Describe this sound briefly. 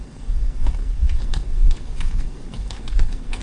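Typing on a computer keyboard: irregular keystrokes, some single and some in quick runs of several keys, over a steady low hum.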